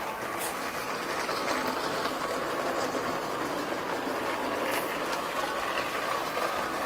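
Motorised Lego City passenger train running on plastic track: a steady whir of the motor and wheels, with a couple of faint clicks.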